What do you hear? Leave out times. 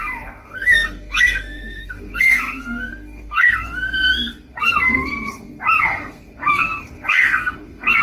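Newborn Rhodesian ridgeback puppies squeaking and whining while they nurse.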